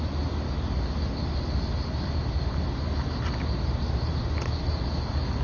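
Crickets trilling in a steady, high, even tone over a low steady hum, with a couple of faint clicks near the end.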